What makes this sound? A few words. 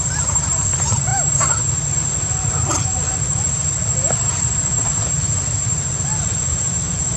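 macaque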